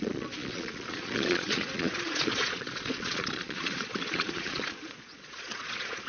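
Small river waves lapping and trickling over a pebbly shoreline, a faint, irregular splashing wash.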